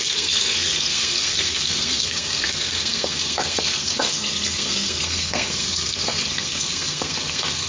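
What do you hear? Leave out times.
Chicken leg pieces sizzling in hot oil and ghee in a frying pan, a steady hiss, as a curd marinade is poured in and scraped from a glass bowl with a spatula. A few sharp taps of the spatula against the bowl and pan sound through it.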